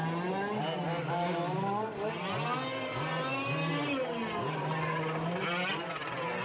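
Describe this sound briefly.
Several 1:5-scale petrol RC cars' small two-stroke engines racing, revving up and down in overlapping rising and falling whines as they accelerate and brake around the track.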